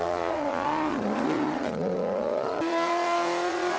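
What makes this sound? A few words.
engine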